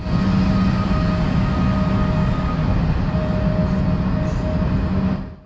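Afrosiyob (Talgo 250) electric high-speed train moving along the platform: loud, steady rolling noise with a steady low hum and a fainter higher whine. It swells in within the first half-second and falls away shortly before the end.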